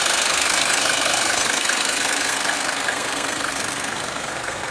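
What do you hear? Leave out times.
Mercedes-Benz 300D's five-cylinder diesel engine idling steadily.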